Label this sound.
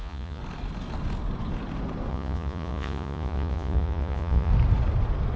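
wind noise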